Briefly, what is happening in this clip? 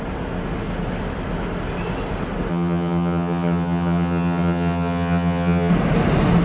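Electric locomotive hauling a freight train of car-carrier wagons past, the wheels rumbling steadily over the rails under a low steady hum.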